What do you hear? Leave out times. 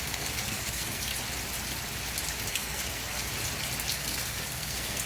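Rain falling steadily into a shallow puddle: an even hiss of rain with many small drop splashes ticking through it.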